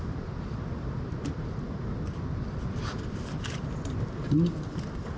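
Light clicks and rubbing of rubber vacuum hoses being worked off their fittings at the throttle body, scattered over a steady low background rumble.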